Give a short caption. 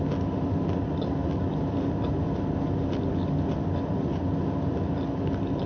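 Close-miked eating of soft bread.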